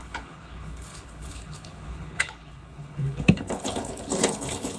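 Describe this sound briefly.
Kitchen knife chopping green chilli on a wooden cutting board: a few scattered knocks early.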